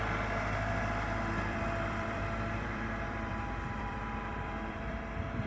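Massey Ferguson 385 tractor's diesel engine running steadily under load while pulling a laser land leveler through dry soil, growing slightly quieter as it moves away.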